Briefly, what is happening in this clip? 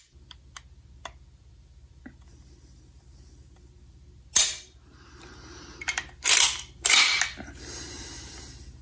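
Hi-Point 995TS 9mm carbine being dry-fired: sharp metallic clicks of the trigger and action.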